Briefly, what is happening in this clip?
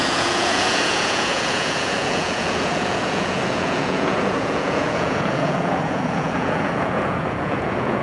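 Saab JA-37 Viggen's afterburning Volvo RM8B turbofan at full power through a short take-off and steep climb-out.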